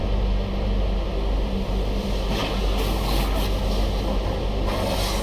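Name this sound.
car wash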